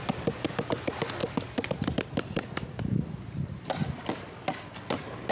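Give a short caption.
Upturned plastic sand bucket tapped on its bottom in a long run of quick, irregular taps.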